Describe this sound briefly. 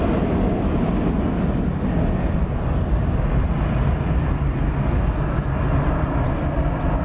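Boeing 737-400's CFM56-3 turbofan engines at takeoff power as the airliner takes off and passes.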